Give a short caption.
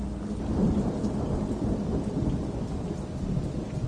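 Steady rain with rolling thunder, swelling and ebbing in low rumbles.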